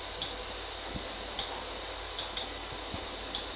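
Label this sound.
computer mouse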